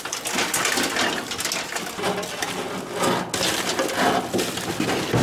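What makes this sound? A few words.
debris rustling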